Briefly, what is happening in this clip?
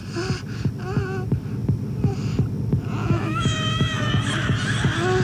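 Film soundtrack.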